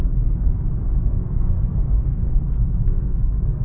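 Steady low rumble inside the cabin of a BMW 330i cruising at road speed: tyre and road noise mixed with the engine running at light load.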